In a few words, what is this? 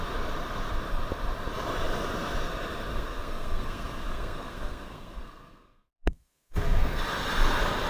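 ocean surf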